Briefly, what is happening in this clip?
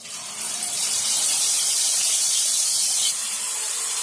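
Marinated chicken drumsticks deep-frying in hot oil in a kadai.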